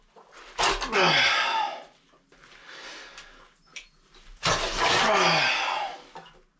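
Two long noisy rushes, each with a pitch that falls away, about a second in and again near five seconds, as a submersible well pump's drop pipe is hauled up out of a cistern by hand.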